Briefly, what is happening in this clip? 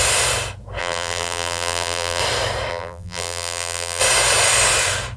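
A woman doing circular breathing through the mouth for breathwork.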